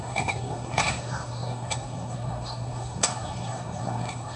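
Small motorized display turntable rotating: a faint steady low hum with three light ticks, about one, three and four and a half seconds in.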